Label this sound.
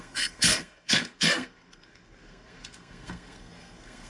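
air blow gun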